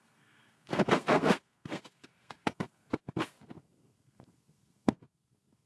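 Handling noise close to the camera's microphone: a burst of loud scratching and crackling clicks about a second in, then scattered sharp clicks, as a hand works around the lens and the plastic cones.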